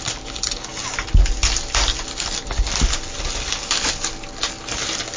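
Clear plastic shrink-wrap crinkling and crackling as it is pulled off a Pokémon booster box and crumpled by hand. There is a dull thump a little under one and a half seconds in, a sharp tap just after, and a few lighter knocks a second later as the box is handled.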